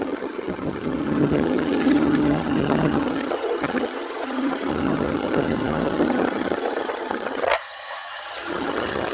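A motorbike's engine runs as it rides along a road, with wind and road noise rushing over the microphone. The sound eases off about seven and a half seconds in.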